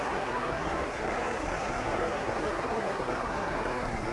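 Mountain creek rushing steadily: a loud, even noise of fast-flowing water.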